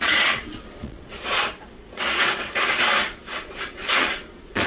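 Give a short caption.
Kitchen handling noise while sandwich toppings are being put on: a string of short, irregular bursts of rustling and light clatter.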